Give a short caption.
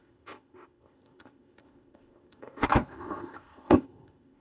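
Metal clicks and knocks from a hand-operated rack press pressing a small pinion gear onto the shaft of a 755-size DC motor, and from the motor being shifted on the steel press plate.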